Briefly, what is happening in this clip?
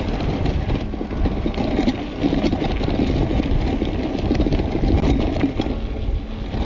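Mountain bike rolling over a rough dirt and rock trail: tyres rumbling, and the frame and parts rattling and knocking over bumps.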